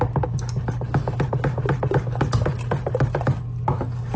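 Rapid tapping and scraping as sour cream is knocked out of a plastic tub with a spoon into a saucepan, several taps a second, thinning out near the end. A steady low hum runs underneath.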